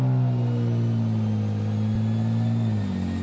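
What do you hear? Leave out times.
BMW M4's twin-turbo inline-six running through a prototype BMS exhaust at low-to-mid revs.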